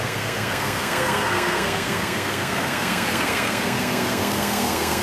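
Heavy rain pouring down in a steady hiss, mixed with the running of motorbikes passing on the street.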